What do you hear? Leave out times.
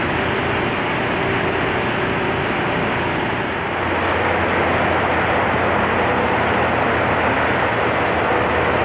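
Distant Siemens SC-44 Charger diesel locomotive running with its train as it approaches, heard as a steady, dense rumble with a faint engine hum.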